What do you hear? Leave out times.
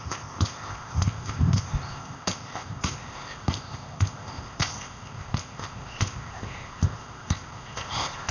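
A football being juggled.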